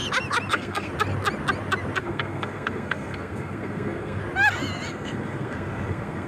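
A bird calling: a rapid run of short, sharp honking calls, about five a second, fading and slowing over the first three seconds, then a single call about two-thirds of the way through.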